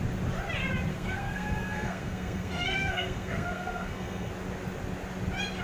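Indian ringneck parakeet vocalizing: about five short, high-pitched, arching calls, with a pause of over a second in the second half.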